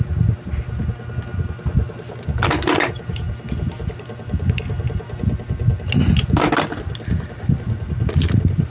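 A Daiwa World Spin 4000 spinning reel being handled while its bail is refitted and its rotor turned. There are two short bursts of rapid metallic clicking from the reel's mechanism, about 3 seconds and 6.3 seconds in, and a few lighter clicks near the end, over soft handling knocks.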